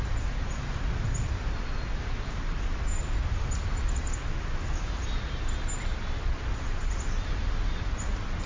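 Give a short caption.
Steady low background rumble with short, high bird chirps scattered throughout.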